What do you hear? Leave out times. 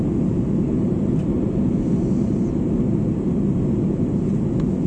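Steady cabin noise of an Airbus A330 airliner in flight, heard from a window seat beside the wing: engine drone and airflow rush with a low steady hum.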